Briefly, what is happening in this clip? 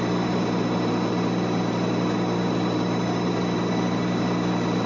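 Turbine tour helicopter in flight, heard from inside the cabin: a loud, unchanging low drone from the rotor and engine, with a steady high whine over it.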